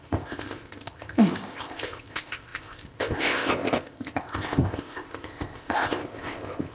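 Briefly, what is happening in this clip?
A hand sweeping wet, spilled coarse salt across the floor of a dishwasher tub toward the salt reservoir opening: irregular gritty swishes and scrapes with a little water.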